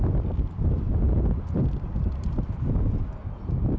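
Wind buffeting the camera microphone: a loud low rumble that comes in uneven gusts, with a few faint light clicks over it.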